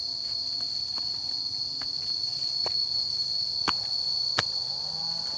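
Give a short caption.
Insects, crickets or cicadas, buzzing in one steady high-pitched drone, with scattered clicks of footsteps on the rocky path.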